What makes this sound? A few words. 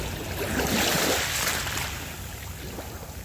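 waves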